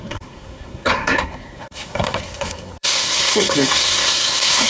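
A few clicks and knocks as a portable butane camp stove is handled. From about three seconds in, sausages sizzle steadily in a frying pan as they are turned with tongs.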